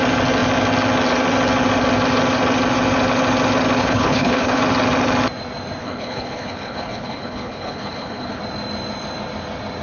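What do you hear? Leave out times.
McElroy Talon 2000 butt fusion rig running: a loud, steady machine drone with a strong low hum.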